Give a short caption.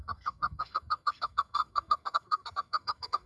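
Chukar partridge (chakor) calling from a hunter's decoy cage.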